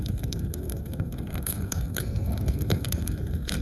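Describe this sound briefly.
Wood fire crackling, with irregular sharp pops, a few of them louder.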